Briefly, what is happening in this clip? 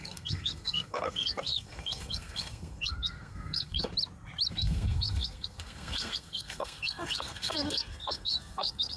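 A newly hatched chick peeping over and over in short, high chirps, with a mother hen clucking low now and then.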